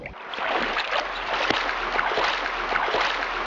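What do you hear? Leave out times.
Sloshing, gurgling water.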